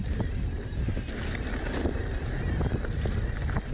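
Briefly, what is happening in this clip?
Wind buffeting the microphone while a mountain bike runs fast downhill on a dirt singletrack, with the rumble of knobby tyres and the rattle of the bike over rough ground.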